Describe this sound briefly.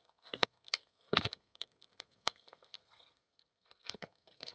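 Dry twig kindling crackling and snapping as it catches fire, in irregular sharp pops.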